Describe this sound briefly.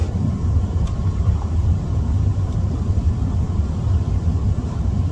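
Jacuzzi jets running: water and air churning and bubbling with a steady low rumble.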